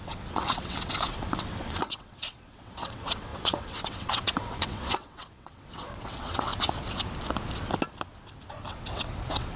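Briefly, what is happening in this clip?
Tennis rally on a hard court.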